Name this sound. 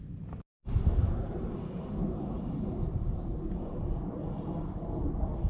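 wind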